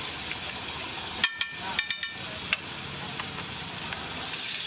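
Butter sizzling on a hot flat iron griddle, with a few sharp clinks about one and a half seconds in. From about four seconds in, a louder hiss starts as water is squirted onto the hot griddle and turns to steam.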